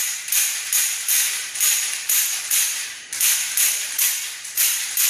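Beretta PX4 Storm 9mm pistol dry-fired in quick succession with a laser training cartridge: a string of sharp hammer clicks, about two to three a second, each trailing off briefly.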